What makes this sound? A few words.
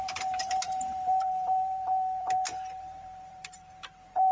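car warning chime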